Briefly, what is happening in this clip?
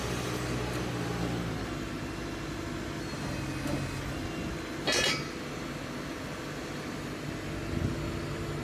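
JCB 535-140 telehandler's JCB Tier 3 diesel engine running steadily while the boom and stabiliser hydraulics are worked, its pitch stepping up and down a few times. A few sharp short knocks sound over it.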